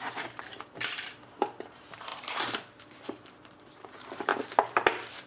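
Wrapping and tape seals being slit with a small blade and peeled off a cardboard trading-card box: irregular crinkling and scraping, with a few sharp clicks and taps.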